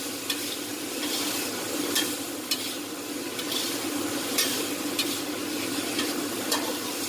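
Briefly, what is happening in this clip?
Long beans sizzling as they stir-fry in a steel wok.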